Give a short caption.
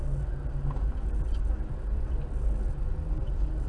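Car engine running steadily at low revs while the vehicle creeps forward in a slow queue, a constant low rumble heard from inside the vehicle.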